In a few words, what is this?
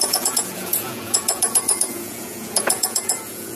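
lathe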